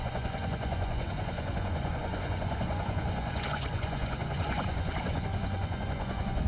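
Steady low engine drone with a fast, even beat, with short water splashes as swimmers break the surface about three and a half and four and a half seconds in. A deeper, louder swell of low sound comes in near the end.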